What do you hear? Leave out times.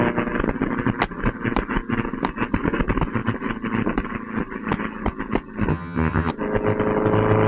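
1969 Alfa Romeo Spider's twin-cam four-cylinder engine through an Alfaholics exhaust, heard from the open car on the move. The engine note climbs steadily as it pulls.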